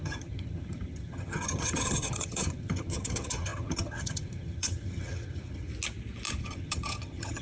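Thin silver-plated copper wire being bent and handled by hand: a faint scratching rustle, with a few short sharp clicks in the second half.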